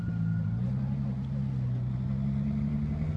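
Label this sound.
car engine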